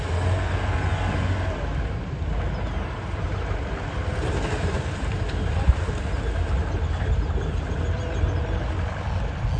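Steady low rumble of an idling boat engine, with one sharp knock about five and a half seconds in.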